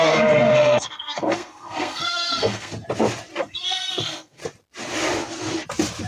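Sheep and newborn lambs bleating: one loud bleat through the first second, then a string of shorter, higher bleats.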